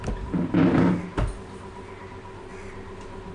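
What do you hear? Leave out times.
A few short bumps and rustles of handling near the microphone.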